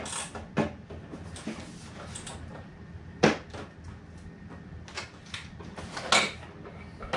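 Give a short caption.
Scattered sharp clicks and knocks of a screwdriver and hard plastic parts being handled while screws are driven into a foam RC plane fuselage.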